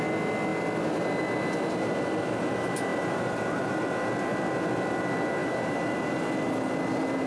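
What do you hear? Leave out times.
Cabin noise of a Boeing 747-400 climbing, heard inside the cabin: the steady rush and drone of its GE jet engines.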